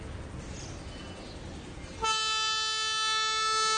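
Darjeeling Himalayan Railway toy train's locomotive horn sounding one long, steady blast that starts about halfway through, over a background rumble.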